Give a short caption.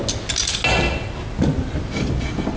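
Copper pipe knocking and scraping against a wooden workbench, several separate clunks with a short metallic ring, while a hand tool is fitted onto the pipe.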